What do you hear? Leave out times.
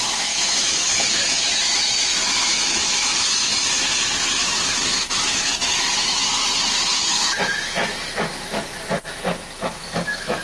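Steam locomotive standing with a steady, loud hiss of escaping steam.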